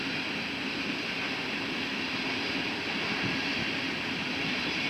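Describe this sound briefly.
Freight train's covered hopper cars rolling past on the mainline: a steady rolling noise of steel wheels on rail.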